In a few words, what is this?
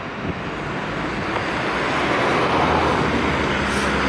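vehicle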